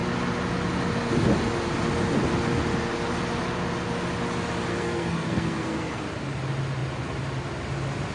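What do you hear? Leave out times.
An engine running steadily.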